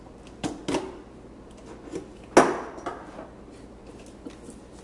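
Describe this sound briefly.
Cardboard laptop box being handled and opened by hand: scattered taps and knocks on the cardboard.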